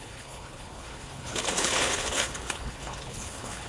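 A brief rustling handling noise, starting about one and a half seconds in and lasting about a second, over a faint steady low hum.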